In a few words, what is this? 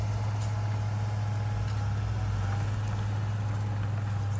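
bulldozer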